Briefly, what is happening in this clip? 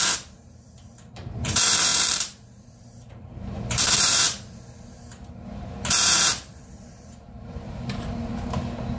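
Welder tack-welding a sheet-steel patch panel.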